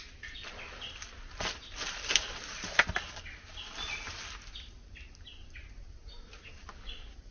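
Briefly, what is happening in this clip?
Footsteps crunching and rustling over dry leaves and debris, with scattered sharp crackles. A bird chirps in short repeated notes in the background, in two spells.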